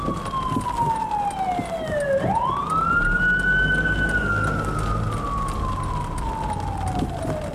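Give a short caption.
Steady low rumble of a car driving on wet streets in the rain, heard from inside the cabin.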